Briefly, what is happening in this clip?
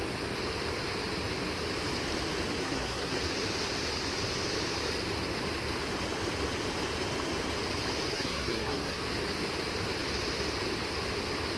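Small waterfall on a mountain stream: a steady rush of white water falling over rocks into a pool.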